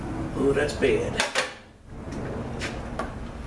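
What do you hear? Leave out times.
Light knocks and clatter of metal transmission parts being handled on a workbench as the oil pan is lifted off and set aside.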